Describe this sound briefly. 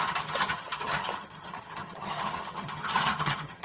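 Willow rods creaking, rustling and clicking as two pairs of hands weave them between the closely set stakes of a wicker basket, in an uneven run of rubbing and small clicks.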